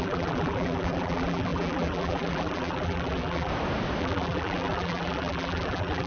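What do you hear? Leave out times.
Surf on a sandy beach: waves breaking offshore and washing up the sand, a steady rush that slowly swells and ebbs.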